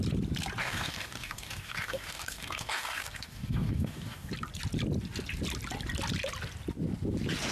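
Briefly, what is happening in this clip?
Water splashing and sloshing in a metal basin as tomatoes are washed by hand, with water poured from a plastic jug trickling into the basin. The splashes come in irregular bursts.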